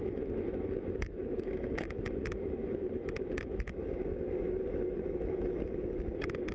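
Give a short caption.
Wind and road noise from a road bicycle riding at race speed, a steady rush with wind on the microphone.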